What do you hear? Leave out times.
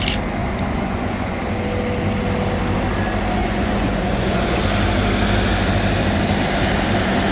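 Diesel railcar running, a steady engine drone heard from aboard.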